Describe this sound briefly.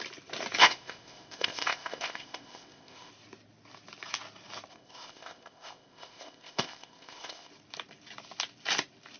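Packaging being cut and torn open by hand, crinkling and tearing with irregular clicks and rustles.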